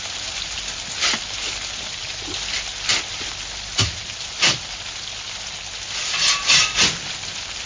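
A spade digging into soft, muddy ground: about six sharp scraping stabs, a second or two apart, with two close together near the end, over a steady hiss.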